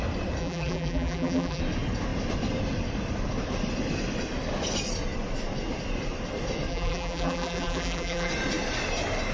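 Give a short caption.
Intermodal freight cars rolling past close by: a steady rumble of steel wheels on rail with clickety-clack over the rail joints and a few sharp knocks.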